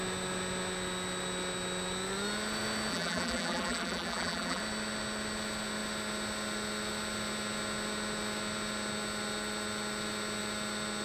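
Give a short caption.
RC model plane's motor and propeller whining steadily, heard from the camera on the plane with air rushing past.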